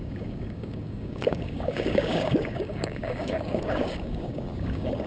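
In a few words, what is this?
fish splashing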